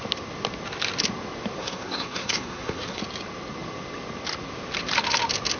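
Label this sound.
camera shutter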